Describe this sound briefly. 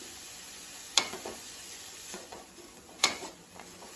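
Perforated wooden spatula stirring chopped mustard greens in a non-stick kadai, knocking and scraping against the pan in irregular strokes.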